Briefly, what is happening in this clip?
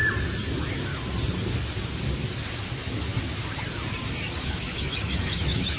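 Several small birds chirping and calling, with a few louder, lower calls scattered through, over a low rumbling background noise.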